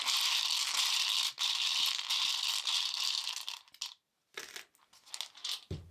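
Small hard candy hearts rattling as they are shaken and stirred in a small bowl for about four seconds, then a few scattered clicks as some are tipped out onto the cards on the table.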